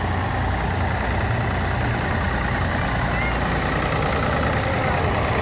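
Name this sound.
tractor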